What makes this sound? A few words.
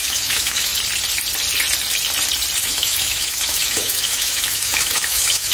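frying food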